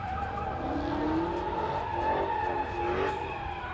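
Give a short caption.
Car tyres squealing: a long, slightly wavering high screech over a steady low rumble.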